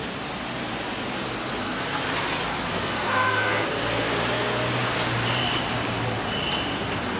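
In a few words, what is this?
traffic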